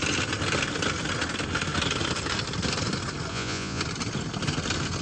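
Small wheels of a folding hand trolley loaded with cardboard boxes rolling over rough asphalt: a steady rattling rumble.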